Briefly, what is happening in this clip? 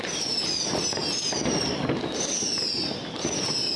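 New Year's Eve fireworks going off: a continuous run of bangs and crackling.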